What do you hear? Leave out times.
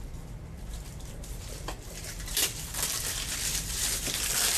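A plastic-wrapped pack being torn open: a sharp snap just before the midpoint.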